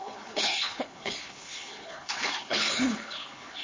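An older woman coughing, a sick person's cough, in two bouts of several coughs each: one about half a second in and another near three seconds.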